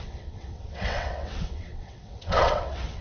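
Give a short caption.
A woman breathing hard during bodyweight squats.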